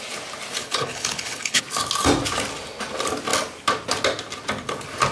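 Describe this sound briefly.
Irregular small clicks, ticks and rustles of gloved hands handling electrical wire and fitting it into small wire connectors in a plastic junction box.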